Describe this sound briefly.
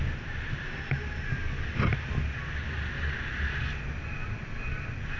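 Wind buffeting the microphone of a camera on a moving bicycle, with a steady low rumble of riding over the road.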